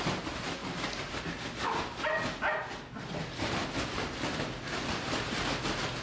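Shetland sheepdog puppy giving three short, high barks about two seconds in, over a steady crinkling of a plastic trash bag being shaken.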